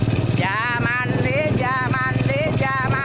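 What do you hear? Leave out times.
Small motorcycle engine running steadily while being ridden, a continuous low hum.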